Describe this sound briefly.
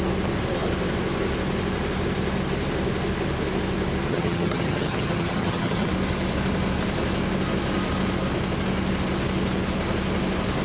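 Caterpillar C13 ACERT diesel engine of a 2009 NABI 416.15 transit bus, heard from aboard, running at a steady pace. It makes an even drone with a strong low hum that neither rises nor falls.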